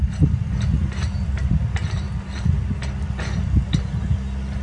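Light metal clicks and taps, a few a second, as a brass fitting with a T-handle is turned and threaded by hand, over a steady low rumble. The clicks die away near the end.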